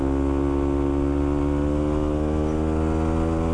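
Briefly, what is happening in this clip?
Yamaha WR155R's single-cylinder four-stroke engine pulling under load while riding.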